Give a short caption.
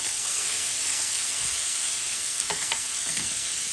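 Minced meat sizzling as it fries in oil in a steel kadhai.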